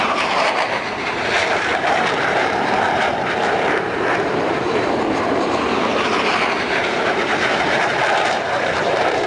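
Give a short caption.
Jet roar of a Northrop F-5 Freedom Fighter's twin General Electric J85 turbojets in a display flypast. A steady, loud rushing roar that swells and wavers slowly as the jet passes and climbs away.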